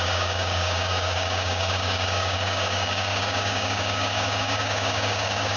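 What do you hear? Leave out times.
Diesel engines of two ploughing tractors working under load.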